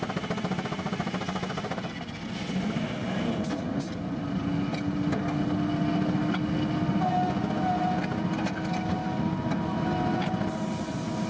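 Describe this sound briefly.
Circular sawmill running, driven by a steam traction engine: a steady mechanical hum with held tones and hiss as the carriage carries a large log past the saw.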